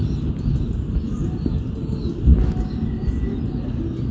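Small birds chirping faintly over a steady low rumble of outdoor ambience, with one short knock a little before two and a half seconds in.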